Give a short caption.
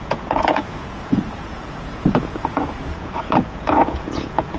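Irregular clicks, taps and knocks from hand work on a Honda CRX's plastic centre-console trim: a screwdriver on the console screws and the panels being handled, some knocks sharper than others.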